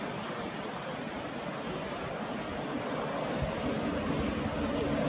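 Steady outdoor wind and sea noise, an even rushing hiss with no distinct events. A faint low hum comes in about two-thirds of the way through.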